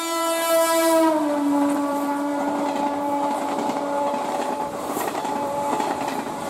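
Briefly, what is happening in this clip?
WAP4 electric locomotive's horn sounding one long blast as it passes at speed.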